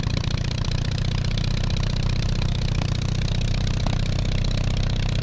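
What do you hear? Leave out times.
Engine of a home-built reproduction 1924 Hawker Cygnet light biplane running with its propeller turning, first at a steady idle.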